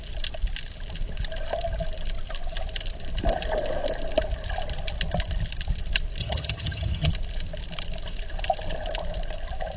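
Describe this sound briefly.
Water noise heard underwater through a GoPro's waterproof housing: a muffled low rumble with a fine crackle of small clicks.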